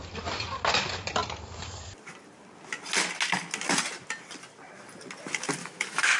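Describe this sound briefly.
Swords clashing and striking a wooden shield and armour during a sparring bout.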